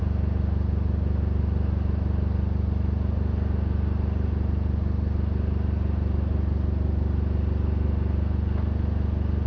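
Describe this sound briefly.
Propane forklift engine idling steadily.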